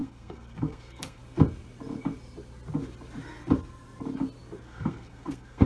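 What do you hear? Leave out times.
Rhythmic thumps of a person doing squats down onto a bench.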